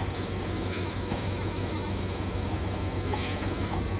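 A steady, high-pitched single-tone whine over a low hum.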